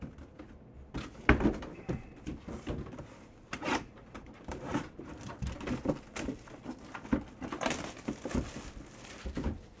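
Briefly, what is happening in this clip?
Cardboard box of an autographed football mini helmet being handled and opened.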